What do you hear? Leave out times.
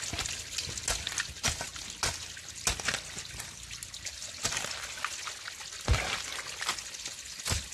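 A hoe blade chopping and scraping into wet, muddy soil in irregular strikes.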